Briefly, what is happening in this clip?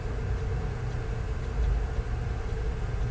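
Industrial overlock (serger) machine running as it stitches a ribbed cuff onto a trouser leg.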